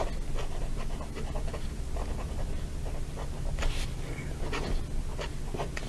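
A Moonman S5 fountain pen with a 1.0 stub nib writing on paper: a run of short, quick nib scratches as a word is written in cursive.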